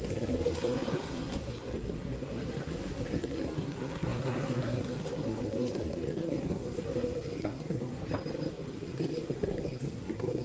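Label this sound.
motorcycle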